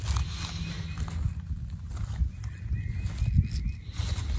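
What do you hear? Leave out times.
Wind rumbling on the microphone, with rustling and crackling of wild leek leaves and dry leaf litter as a hand handles the plants.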